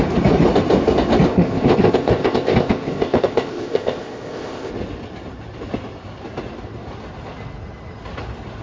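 Sotetsu electric trains passing at close range on the adjacent tracks, wheels clacking rapidly over rail joints and points. About three and a half seconds in, the sound drops away as the last cars pass, leaving a quieter steady background.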